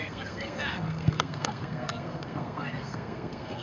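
Distant voices of soccer players and spectators calling out across the field, over steady outdoor background noise, with a few sharp clicks about a second and a half to one and a half seconds in.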